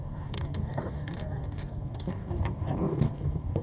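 Irregular clicks and taps of hands working a hooked fish free inside a rubber landing net, the loudest about three seconds in, over a steady low rumble.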